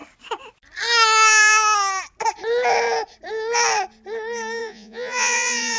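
Infant crying: five wailing cries, each about a second long, with short breaths between them. A steady low hum comes in about halfway through.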